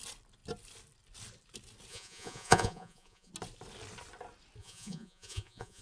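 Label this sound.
running water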